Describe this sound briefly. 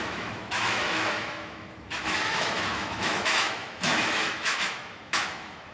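Combat robots crashing into each other and into the arena walls: a series of about eight irregular hard thuds and metallic hits.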